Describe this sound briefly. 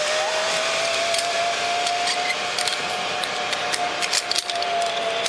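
Zip-line trolley pulleys running along a steel cable.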